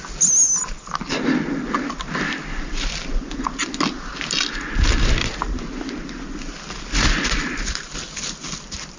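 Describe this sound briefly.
Footsteps crunching through twigs and leaf litter on the forest floor.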